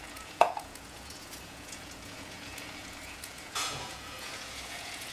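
Hot oil sizzling steadily in a nonstick paniyaram pan as batter is ladled into its wells. There is a sharp tap about half a second in, and a louder burst of sizzling about four seconds in as more batter goes in.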